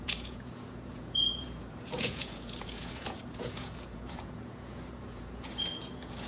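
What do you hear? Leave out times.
Fingers crushing pieces of roasted makhana (fox nuts) in a dry, crumbly ladoo mixture in a pan: scattered faint crunches and crackles.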